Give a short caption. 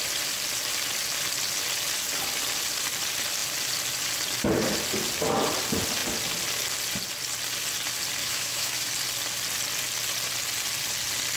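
Chicken pieces browning in butter and olive oil in a stainless steel pan, sizzling steadily.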